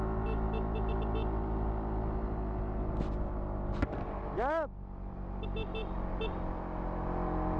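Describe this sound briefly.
Suzuki Raider 150 Fi single-cylinder motorcycle engine running at a steady cruise under the rider.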